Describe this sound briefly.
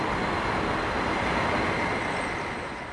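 Steady roar of an Emirates Airbus A380's four jet engines as the airliner touches down and rolls out. It eases slightly.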